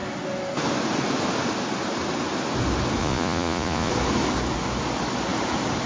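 Water pouring over a small stone weir into a mill pool: a steady, even rushing that starts abruptly about a second in, with a deeper rumble joining about three seconds in.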